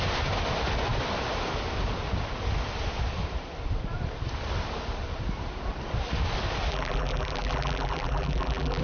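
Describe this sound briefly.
Mediterranean sea waves washing onto the beach.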